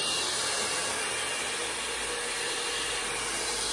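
Handheld hair dryer running steadily on hair: an even rush of blown air over a faint motor hum.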